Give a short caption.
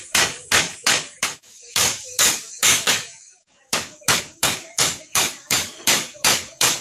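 Hammer blows on bamboo.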